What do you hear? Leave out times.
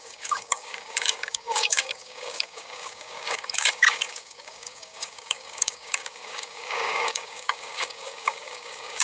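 Scattered sharp clicks and metallic clinks of screws and tools being handled as screws are taken out of an old sewing machine's cast-aluminium case.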